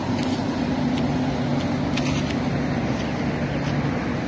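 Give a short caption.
Road traffic noise.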